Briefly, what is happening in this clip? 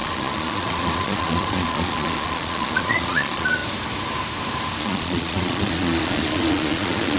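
Cabin noise inside an express coach cruising at highway speed: steady engine and tyre rumble. It gets a little louder.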